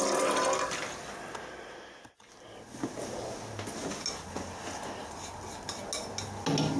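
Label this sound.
water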